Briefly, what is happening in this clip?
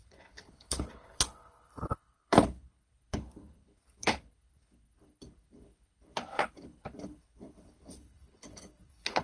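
Steel hand tools and loose bolts and nuts clinking and knocking against the steel arm of a clay-pigeon trap and a wooden workbench as the nuts are undone and the bolts taken out.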